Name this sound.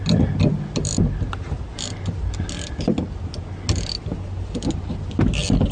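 wrench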